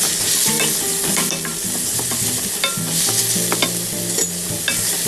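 Raw minced pork frying in hot oil with pounded chilli and garlic in a stainless-steel wok: a steady sizzle, with a wooden spatula stirring and making irregular scrapes and taps against the pan.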